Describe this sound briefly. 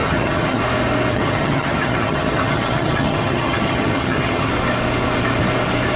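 Propane torch burning with a steady hiss.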